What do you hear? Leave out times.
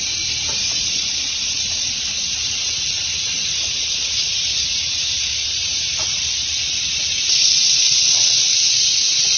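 Steady high-pitched chorus of insects, with cicadas the likely callers, whose level steps up and down abruptly several times.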